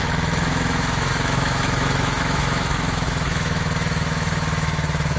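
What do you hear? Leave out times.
Gasoline snowblower engine running steadily under load while it throws snow.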